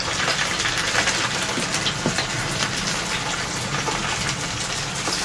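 Shrimp-and-rice rolls deep-frying in hot oil in a wok: a steady sizzle with scattered crackles and pops.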